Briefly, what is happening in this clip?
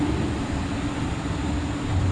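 Wuppertal Schwebebahn suspended train running through the station: a steady rumble with a low hum that comes and goes.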